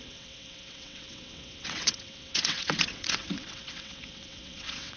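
A few faint clicks and rustles about two to three and a half seconds in, over a steady low electrical hum.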